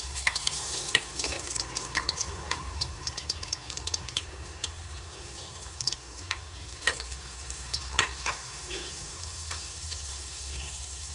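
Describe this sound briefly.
Whole spices frying in hot oil in a pressure cooker, with a steady sizzle and many small crackles and pops.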